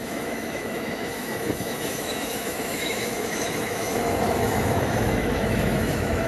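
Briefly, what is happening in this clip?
Freight train with diesel locomotives rounding a curve.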